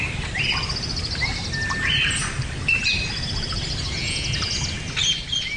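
Several birds chirping and trilling: overlapping short whistled notes and fast rapid trills, over a low steady hum.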